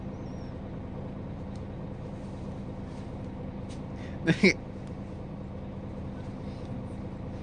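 City bus running, a steady engine hum heard inside the passenger cabin, with one brief burst of a person's voice about four and a half seconds in.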